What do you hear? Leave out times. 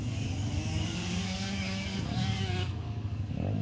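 Several small kids' motocross bikes riding round a dirt track, their engines revving up and down with overlapping rising and falling notes.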